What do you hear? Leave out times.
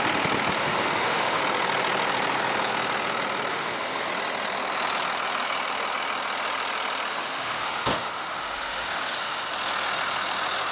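1997 International dump truck's diesel engine idling steadily.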